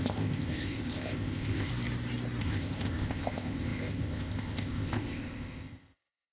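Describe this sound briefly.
Diced onions sizzling in olive oil in a pan, a steady frying hiss with scattered light crackles, over a steady low hum.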